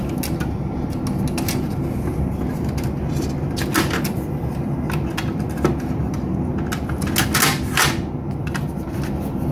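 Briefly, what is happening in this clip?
Scattered plastic and sheet-metal clicks and knocks as the laser scanner unit of an HP LaserJet Pro M501 printer is handled and seated in the printer's frame.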